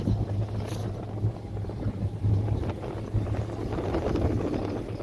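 Classic car engine running at low speed as the car drives slowly past at close range, growing louder about two-thirds of the way through as it comes alongside, with wind on the microphone.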